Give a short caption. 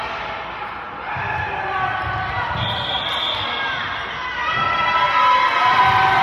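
Volleyball rally in a school gym: sharp slaps of the ball against hands and arms over players' calls and spectator chatter.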